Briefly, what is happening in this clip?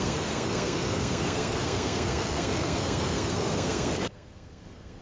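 Waterfall in full flow, white water cascading over rock steps.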